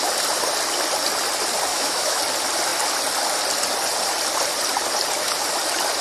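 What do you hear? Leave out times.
Shallow stream running over stones and around a boulder: a steady, even rush of water.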